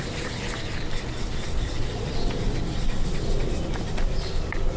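Uneven low rumble of wind buffeting the microphone outdoors, with a single short high chirp near the end.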